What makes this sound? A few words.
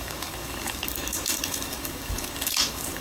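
crab shell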